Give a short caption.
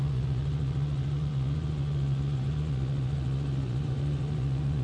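Robinson R44 Raven II helicopter in cruise, heard from inside the cabin: the steady drone of its Lycoming IO-540 six-cylinder engine and rotors, with a strong, unchanging low hum.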